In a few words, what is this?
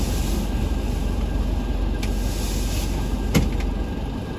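car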